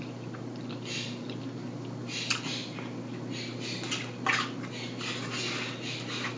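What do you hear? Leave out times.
Close-up eating sounds: loud chewing and lip-smacking, with a fork scraping and clinking on the plate.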